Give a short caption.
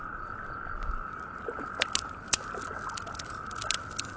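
Campfire crackling.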